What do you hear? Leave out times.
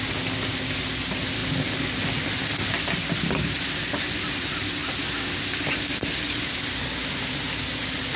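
Steady soft hiss of wet snow falling.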